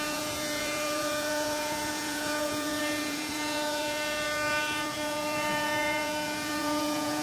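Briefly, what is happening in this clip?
CNC router spindle running at a steady pitch while its cutter carves a relief pattern into a wooden board.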